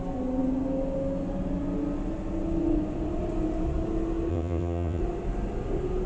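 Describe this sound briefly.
Keihan 9000 series electric train under way in a subway tunnel, its traction motor whine made of several tones that climb slowly and steadily in pitch as the train accelerates. Underneath is a steady low rumble of wheels on rail with a few clicks.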